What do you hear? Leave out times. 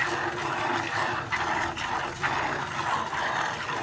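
Cow being milked by hand.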